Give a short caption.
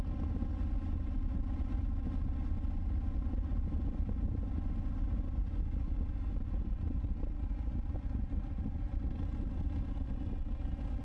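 2019 Harley-Davidson Breakout 114 (FXBRS), its Milwaukee-Eight 114 V-twin running through a Vance & Hines Big Radius exhaust, cruising at a steady speed with an even, unchanging engine note.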